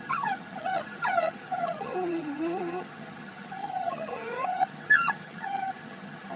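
A Basenji whining and crying: a quick run of short, falling whimpers, then a long wavering cry that sinks lower in pitch, followed by further sharp and drawn-out cries. She is fretting at being left behind in the car while her owner is away.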